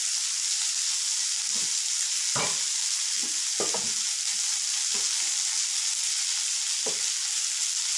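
Steady high-pitched sizzle of sprouted green gram frying with onions and dried red chillies in an aluminium kadai (wok), with a few faint short sounds now and then.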